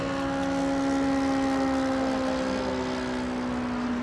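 Self-built RC model airplane's motor and propeller droning steadily in flight, the pitch sinking slightly over the last couple of seconds.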